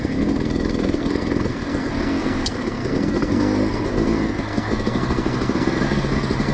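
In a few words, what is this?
dirt bike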